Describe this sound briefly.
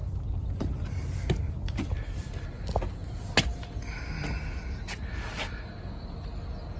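Footsteps climbing stone stairs, a scatter of irregular taps and scuffs, over a low rumble of wind on the microphone.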